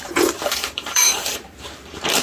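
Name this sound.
tableware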